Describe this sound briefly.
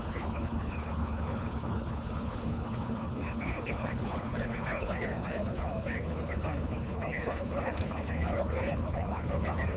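A vehicle engine idles steadily.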